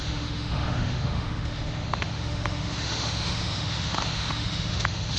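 Wind buffeting the microphone over small waves lapping at a shell beach: a steady rush with a low rumble. A few faint clicks and ticks, most of them near the end.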